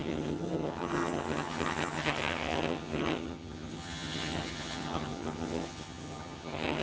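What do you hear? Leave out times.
Wind buffeting the microphone over the hiss and scrape of skis turning through snow, swelling with each turn.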